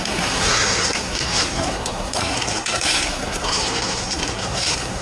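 Steady rush of river water at the bank, with a few sharp splashes and knocks, the loudest about two and a half seconds in, as a walleye is grabbed by hand and lifted out of the shallows.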